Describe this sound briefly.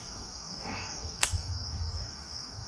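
A fishing rod is cast.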